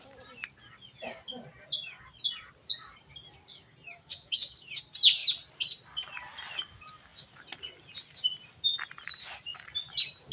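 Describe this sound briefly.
Birds chirping outdoors.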